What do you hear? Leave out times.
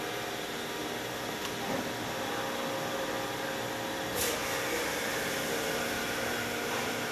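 Steady hum of a running Van Dorn 400 hydraulic injection molding machine: a constant drone holding several steady tones.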